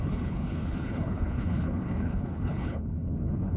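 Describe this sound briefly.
Cabin noise of a Boeing 737-800's CFM56 jet engines at climb thrust: a steady low rumble and rush with a faint steady high whine.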